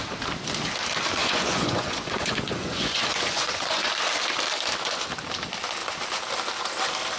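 Yellow plastic sack crinkling and rustling while hard bitumen pieces are crumbled into a can, with many small irregular crackles and clicks.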